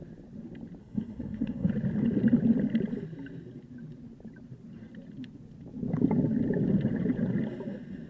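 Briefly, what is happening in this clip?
Scuba diving underwater: a diver's breathing through a regulator.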